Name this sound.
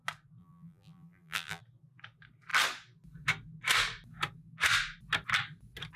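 magnetic balls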